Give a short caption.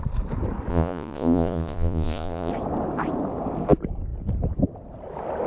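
Seawater surging and washing over shoreline rocks, with wind buffeting the microphone.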